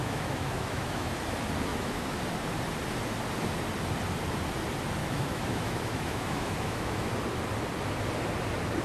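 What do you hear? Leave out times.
Waterfall rushing: a steady, unbroken wash of falling water.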